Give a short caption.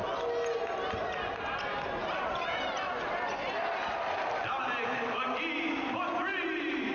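Live basketball game sound on a hardwood court: the ball dribbling and bouncing, sneakers squeaking in short high squeals, and voices of players and the crowd echoing in the arena.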